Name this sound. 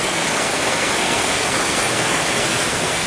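rain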